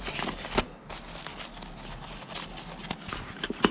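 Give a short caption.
Rustling of a motorcycle's under-seat tool pouch being handled and pulled open, with scattered clicks and knocks of the tools inside.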